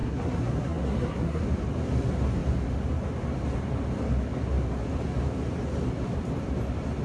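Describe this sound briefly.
Toei 5300 series subway car with a Mitsubishi GTO-VVVF inverter, heard from inside.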